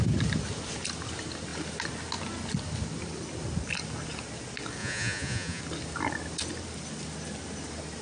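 Close-up eating sounds as cooked snails are eaten: chewing and biting, with a scattering of sharp clicks as a small stick picks the meat out of the shells.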